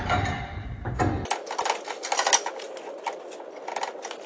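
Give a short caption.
Steel parts of a clay-target trap frame being handled and bolted together: irregular metal clicks, knocks and clatter from the frame pieces and hand tools.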